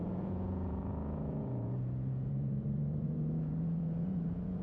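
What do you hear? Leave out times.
Twin-turbo Nissan 350Z's 3.5-litre V6 accelerating hard.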